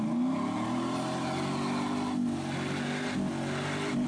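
Lifted Chevrolet Silverado Z71 pickup's engine revving hard as the truck drives through a mud pond, its pitch rising and falling repeatedly with the throttle, with the wheels churning and spraying mud and water.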